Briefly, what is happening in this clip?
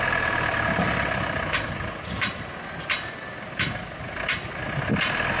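Diesel engine of a heavily loaded small dump truck running as it drives and manoeuvres, with a swell in engine noise and many sharp clicks and knocks.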